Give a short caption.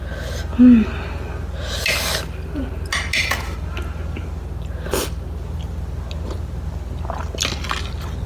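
A person eating shredded mango salad close to the microphone: chewing and crunching, with short sharp clicks scattered throughout.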